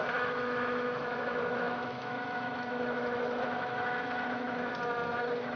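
Small electric motor of a homemade sawmill's power feed running steadily through a roller-chain and sprocket reduction, a steady hum with a whine above it. No speed controller is fitted yet, so it runs at one fixed speed.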